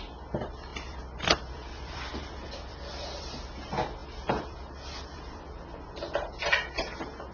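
Tarot cards being handled and set down on a table: scattered light taps and knocks, two sharper ones at the start and about one and a half seconds in, over a faint low hum.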